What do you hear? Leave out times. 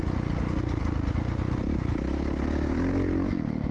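Dirt bike engine running under way on a dirt trail, its pitch rising and falling as the throttle is opened and closed.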